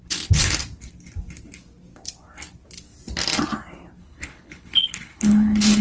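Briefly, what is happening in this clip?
Small plastic building-block pieces clicking and rattling against each other as a hand rummages through a loose pile of them, in irregular clusters of sharp clicks. Some low thuds are mixed in.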